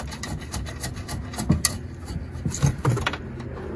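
Scattered light clicks and taps with some rubbing as bare hands work the mirror's mounting nuts and washers inside the door's mirror mount. A few sharper clicks come about halfway through, over a steady low hum.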